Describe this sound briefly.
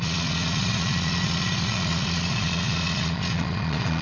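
Tyre changer running steadily with a low, even hum while the bead press roller works a low-profile tyre off its 17-inch wheel.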